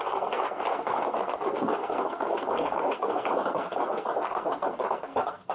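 Audience applauding: a dense patter of many hands clapping that dies away just before the end.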